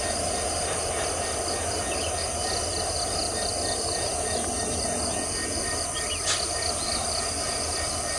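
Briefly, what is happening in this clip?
Steady chorus of insects with a rapid pulsing chirp, over a low rumble of distant diesel locomotives running.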